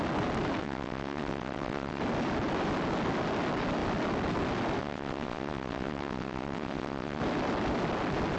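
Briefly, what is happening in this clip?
Steady rush of wind on the microphone over the drone of a Honda ST1300 Pan European's V4 engine, cruising at an even speed.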